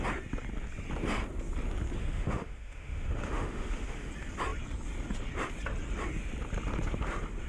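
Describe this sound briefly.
Mountain bike descending a muddy dirt trail: a steady low rumble of tyres on the ground and wind on the microphone.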